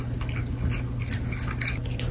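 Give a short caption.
Cats chewing and tearing at blades of potted cat grass: faint, irregular crunchy clicks over a steady low hum.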